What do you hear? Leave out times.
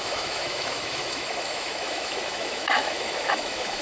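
Shallow rocky creek running steadily, with a few sharp splashes and knocks from boots wading through the water.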